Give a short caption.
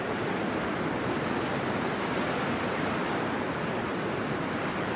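Sea surf washing onto a rocky beach.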